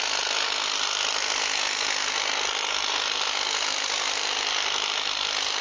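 Honda battery-powered hedge trimmer running steadily, its reciprocating blades cutting along the side of a leafy shrub, with a steady low hum under the noise of the cutting.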